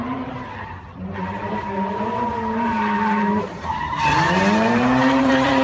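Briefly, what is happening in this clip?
A car drifting.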